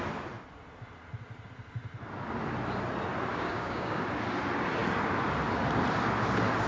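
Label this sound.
car engine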